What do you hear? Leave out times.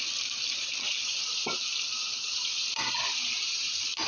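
Food sizzling on a cast-iron grill pan, with a few knocks of a utensil on the pan.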